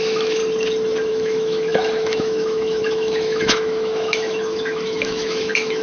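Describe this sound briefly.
A steady humming tone, with a few light clicks and faint scraping of a spoon spreading jam on sponge circles on a metal baking tray.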